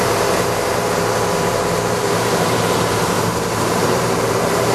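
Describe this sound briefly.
Roots-blown 16-cylinder EMD 16-567CCL two-stroke diesel of a single-screw tugboat running steadily under way.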